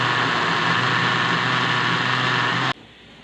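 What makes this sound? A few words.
mixer grinder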